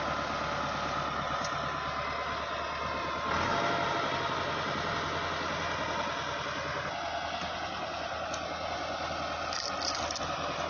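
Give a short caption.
Massey Ferguson 375 tractor's four-cylinder diesel engine running steadily.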